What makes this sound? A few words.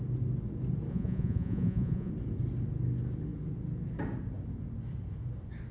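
room noise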